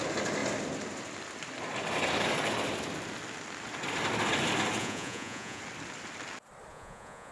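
Rushing floodwater: a steady noisy wash that swells louder twice and then drops away suddenly near the end.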